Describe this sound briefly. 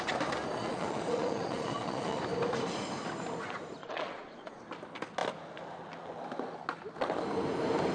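Skateboard wheels rolling on concrete, with sharp clacks of the board hitting the ground several times. An elevated train passes.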